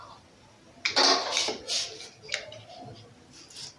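Kitchen handling noises from dough dumplings being set on a ceramic plate beside a plastic bag: a few short rustles and light taps, about a second in and again near the end.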